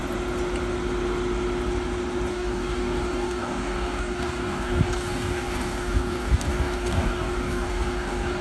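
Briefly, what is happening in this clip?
Steady hum of idling car engines.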